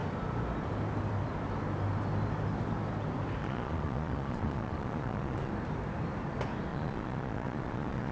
Soundscapes > Other
Suburban soundscape recorded from about 07:50 (UTC) on 21/01/2026 in the UK. This is a mixture of anthropophony (throughout and includes, aircraft, road sounds and others), biophony (birds) and geophone (wind, including some wind chimes at time). This was part of a nocturnal migration (NocMig) setup used to monitor the birds passing near the recording location. Single mic (clippy) with a fluffy as the only protection and a Zoom H1essential recorder. Birds that can be heard include (note that some are more obvious than others!): Magpie Robin Wood pigeon Feral pigeon Blue tit Dunnock Carrion crow Grey wagtail Redwing Wings can also be heard at times. Weather: light rain with gentle gusts of wind and temperature of about 7 or 8 C.